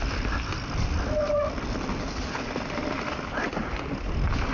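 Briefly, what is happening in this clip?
Mountain bike riding down a trail.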